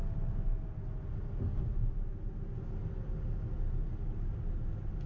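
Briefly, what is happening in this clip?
Steady low road and tyre rumble inside the cabin of a moving Tesla Model X 100D, an all-electric SUV.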